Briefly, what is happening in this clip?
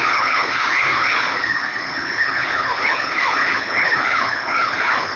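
Pantanal wildlife soundscape.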